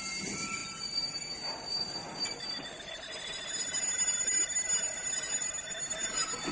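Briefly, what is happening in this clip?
Freight train of intermodal container wagons rolling past on the rails, with several high, steady squealing tones from the wheels over the rolling noise.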